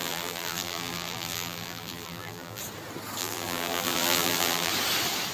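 Surf breaking and washing up the beach. It comes in two swells, the second and louder one about three and a half to four and a half seconds in.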